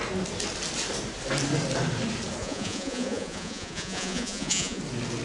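Indistinct voices in a meeting room, with scattered short clicks and rustles, while people raise voting cards.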